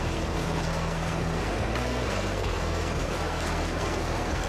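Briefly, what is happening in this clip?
Shallow river water flowing steadily around a wading angler's legs, a continuous even rush of current.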